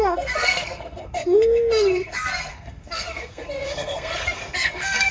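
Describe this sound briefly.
Domestic geese and other farmyard fowl calling.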